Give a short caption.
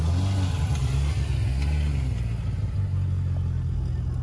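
A vehicle engine revs up and down over and over while driving on a rough dirt track.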